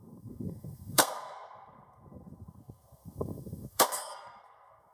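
Two 9mm shots from a Ruger Security 9 pistol, about three seconds apart. The second is followed by a brief high ring, typical of a bullet striking a steel target plate.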